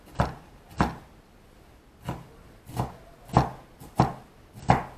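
Knife chopping vegetables on a cutting board: seven separate strokes, about one every two-thirds of a second, with a short pause after the second.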